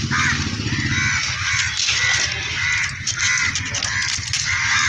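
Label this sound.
bird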